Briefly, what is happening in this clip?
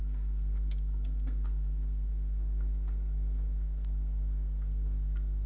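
Close-up eating sounds of a person eating rice by hand: chewing and wet mouth smacks with scattered crisp crackles.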